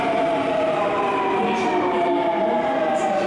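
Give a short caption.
Busan Metro subway train pulling into the station, its electric traction motors whining in several tones that fall steadily in pitch as it slows, over the rumble of the cars.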